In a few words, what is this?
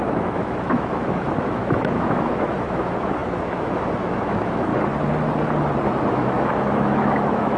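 horse hooves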